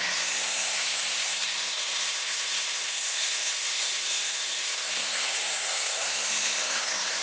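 2100 W angle grinder with a cut-off disc switched on and spinning up free with a rising whine, running steadily with no load, then switched off about four and a half seconds in and winding down with a slowly falling whine. It is powered through an inverter from a 12 V LiFePO4 battery, drawing around 80 amps.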